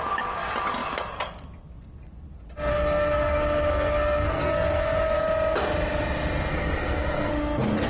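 A few sharp metallic clicks and knocks, then an industrial machine starts and runs with a steady whine, with a click part way through. It stops with more clicks near the end.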